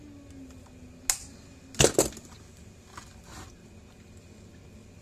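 Three sharp snaps, one about one and a half seconds in and a louder pair close together just after: diagonal cutters snipping the tails off plastic cable ties, with tools handled on a wooden workbench.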